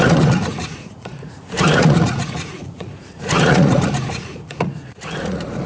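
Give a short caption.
A small Johnson two-stroke outboard being pull-started: about four hard rips of the recoil starter cord without starting.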